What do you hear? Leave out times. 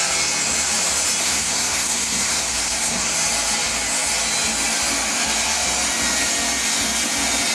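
Power chop saw blade cutting steadily into a block of aspen burl. The burl is too large for the saw, so this is a partial cut that the saw cannot take all the way through.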